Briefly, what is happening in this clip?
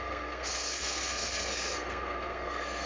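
Sandpaper rubbing against a small wooden box turning on a wood lathe: a steady hissing scrape over the lathe's running tone.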